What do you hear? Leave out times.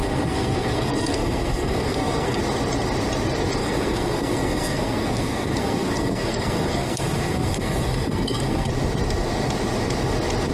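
Steady road and engine noise of a car driving, heard from inside the cabin, with a few faint ticks.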